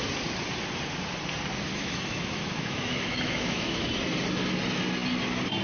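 City road traffic: cars and motorcycles running along the street as a steady wash of noise. A low steady hum comes in about halfway through and grows louder toward the end.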